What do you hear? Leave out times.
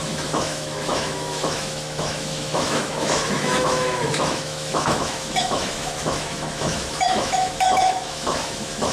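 Dairy cows in a tie-stall barn during milking, with mooing over a steady mechanical hum and scattered knocks and clanks of stalls and milking equipment.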